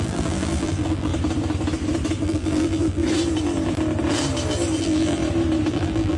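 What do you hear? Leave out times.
Yamaha Banshee two-stroke parallel-twin engine running at a fairly steady pitch under way.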